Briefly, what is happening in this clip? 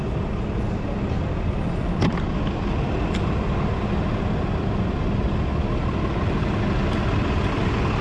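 Street traffic heard from a moving bicycle in dense city traffic: a steady noisy rumble of engines, tyres and wind on the camera, with a low hum while riding beside a bus.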